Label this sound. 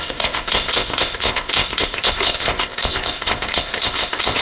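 clicking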